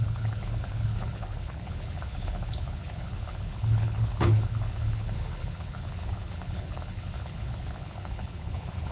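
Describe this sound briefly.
Balls of semolina dough frying in hot oil in a kadai.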